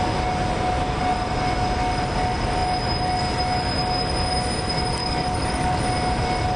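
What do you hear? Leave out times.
Ferry's machinery droning steadily on the enclosed car deck, a loud even rumble with a steady high whine running through it.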